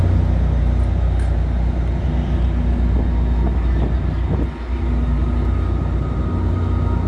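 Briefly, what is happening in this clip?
Diesel commuter-train locomotives idling at close range: a loud, steady low engine drone.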